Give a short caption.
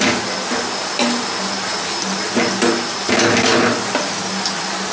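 Metal spoon stirring in a steel pot and clinking against it.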